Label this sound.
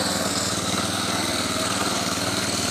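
power tiller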